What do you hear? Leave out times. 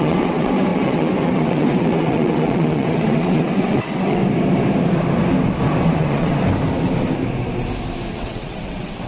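Tokyu electric commuter train running at the station platform: a steady loud rumble of wheels and traction motors.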